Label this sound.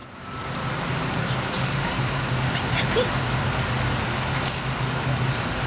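puppy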